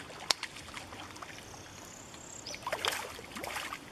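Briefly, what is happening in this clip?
Light splashing and sloshing of river water as a small hooked fallfish is played in close and landed by hand.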